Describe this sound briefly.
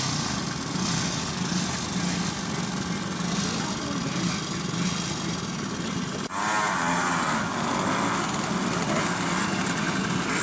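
Several vintage 50cc two-stroke mopeds running together, engines idling and being revved.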